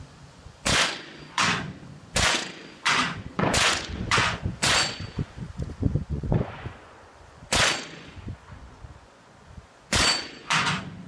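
Firearm shots, about a dozen at an uneven pace, several of them followed by a short high ring of a bullet hitting a steel target.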